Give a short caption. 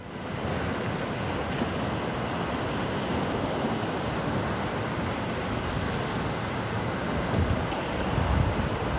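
Rough, wind-driven lake waves breaking and washing on a gravel shore, a steady rushing surf sound, with wind gusting on the microphone.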